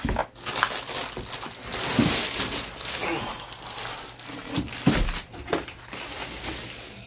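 Plastic wrapping around a heavy portable power station crinkling and rustling as it is lifted out of a cardboard box, with a few dull thumps as it is handled.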